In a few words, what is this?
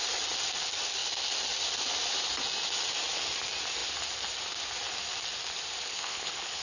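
frying patty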